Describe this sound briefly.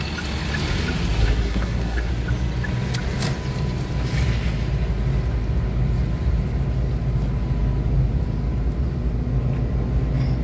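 Car engine and tyre noise heard from inside the cabin while driving.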